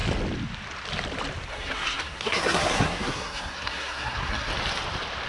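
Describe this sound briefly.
Seawater sloshing and splashing around the camera, with wind buffeting the microphone.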